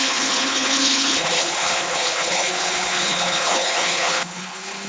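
Metabo random orbital sander running, its pad scrubbing sandpaper over the rust-pitted steel of a hatchet head to take off corrosion. The motor's hum over a steady rubbing hiss shifts in pitch abruptly about one and a half seconds in and again near the end, and is quieter after the second change.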